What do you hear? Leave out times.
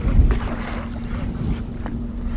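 Wind buffeting the microphone over choppy lake water, with small waves slapping against the boat in short splashes.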